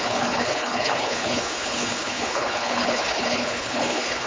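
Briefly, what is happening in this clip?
Delta combination belt and disc sander running steadily, a small pine block pressed against the sanding belt, with a hum and a faint tone under the grinding noise.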